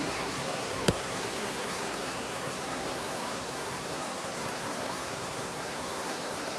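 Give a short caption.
Shallow rocky stream rushing and splashing over boulders in small cascades: a steady, unbroken rush of water.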